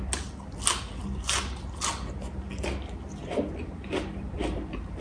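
Close-up chewing of a crisp fresh leaf of greens, with a sharp crunch about every half second, turning to softer, wetter chewing about halfway through.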